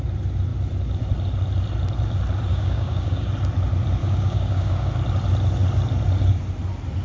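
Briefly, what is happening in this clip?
GE UM12C diesel-electric locomotive No. 4007 running with a steady low engine rumble as it pulls a train past, sounding its air horn.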